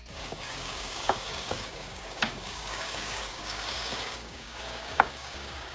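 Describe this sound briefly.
Ground-meat and tomato sauce sizzling steadily in a frying pan as a wooden spoon stirs it, with three sharp knocks of the spoon against the pan or plate.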